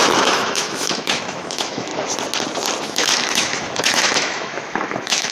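New Year's Eve fireworks and firecrackers going off all around: many irregular sharp bangs and cracks, with a dense burst of crackling right at the start as the loudest moment.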